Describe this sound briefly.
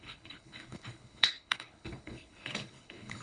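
Hole saw being fitted onto a cordless drill.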